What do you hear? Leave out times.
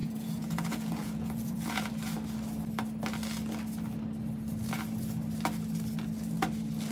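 Hands crushing and crumbling blocks of pressed baking soda: soft crunching with many small, irregular crunches as the chunks break and the powder pours through the fingers. A steady low hum runs underneath.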